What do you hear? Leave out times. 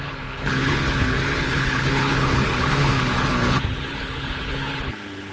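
Off-road 4x4 engine running.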